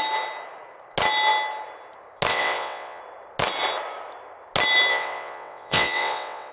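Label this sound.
pistol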